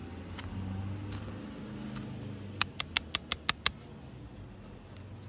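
A quick run of about seven sharp metallic clicks within a second, about halfway through, as a small file is worked against a motorcycle fuel valve's metal body and lever, over a low steady hum.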